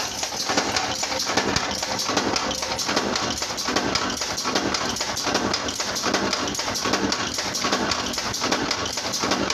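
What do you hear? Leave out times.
Power press with a progressive die stamping small metal parts from a steel strip, striking in a fast, even rhythm of metallic punching strokes.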